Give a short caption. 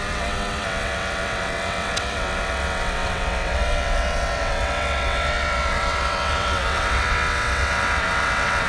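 Geared electric motors of a long-reach CAT 322D-style RC excavator whining as the boom, arm and bucket work the dirt, the pitch rising and falling as the motors change speed.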